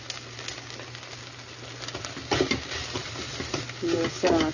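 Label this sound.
stirring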